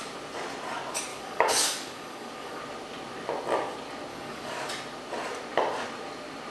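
Kitchen knife cutting strips of pancetta and knocking on a wooden cutting board in short, irregular cuts, roughly one every half second to a second. The loudest knock comes a little over a second in.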